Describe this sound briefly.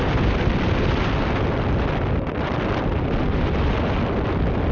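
Wind rushing over the rocket's onboard camera microphone as it descends under its main parachute, a steady noise.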